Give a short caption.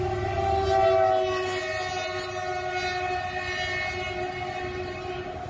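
A diesel locomotive's multi-tone horn held in one long blast as the locomotive passes close by, its pitch dipping slightly as it goes past.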